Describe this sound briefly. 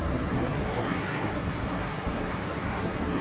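Jet noise from an Airbus A320-216's CFM56 turbofan engines as the airliner flies over.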